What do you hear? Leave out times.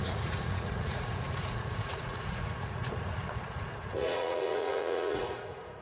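Diesel freight locomotive's air horn sounding as the train approaches.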